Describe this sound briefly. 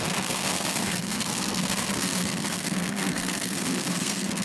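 Crinkling and crackling of plastic and foil packaging being unwrapped and crumpled by hand.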